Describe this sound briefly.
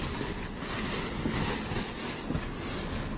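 Plastic trash bags and packaging rustling and crinkling as gloved hands dig through a dumpster. Items knock now and then as they are shifted, over a low rumble of wind on the microphone.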